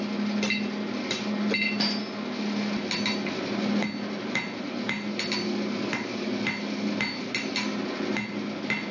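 Hand hammer striking red-hot steel on an anvil, about two blows a second at an uneven pace, each blow ringing briefly: the body of a forged gib key being hammered down to its final size. A steady low hum runs underneath.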